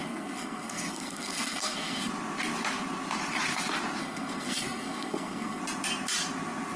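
Soft rustling and light taps of a leather book cover being handled and fitted onto a book, with two sharp clicks, one about two seconds in and a louder one near the end, over a faint steady room hum.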